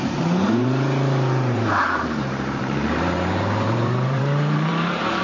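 Dodge Viper's V10 revving as the car pulls away and accelerates, the pitch rising and falling several times and ending in a long climb.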